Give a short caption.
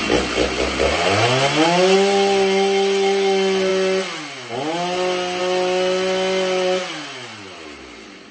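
Stihl MS 390 chainsaw's two-stroke engine, warm, running through its stock muffler.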